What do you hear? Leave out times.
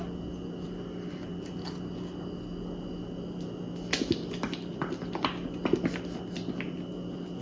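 Small clicks and knocks of a popsicle in its plastic mould holder being handled and set on a ceramic plate.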